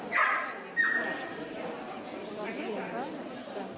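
A dog yelps twice in quick succession, short and high-pitched, the second call a held note, over the chatter of people in a large hall.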